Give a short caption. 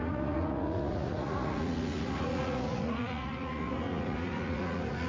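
Several dwarf race cars' motorcycle engines running at once, their pitch rising and falling as the drivers get on and off the throttle.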